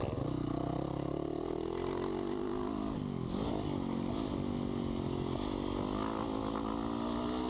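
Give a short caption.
Motocross bike engine heard close from the rider's onboard camera, revving up and falling back over and over.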